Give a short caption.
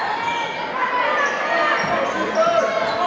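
Basketball bouncing on a hardwood gym floor during live play, in a hall that echoes, with voices shouting and talking throughout.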